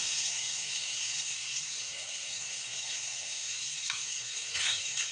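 Finely chopped onions sizzling in hot oil in a kadhai: a steady frying hiss. A sharp tick comes about four seconds in and a louder clink shortly after.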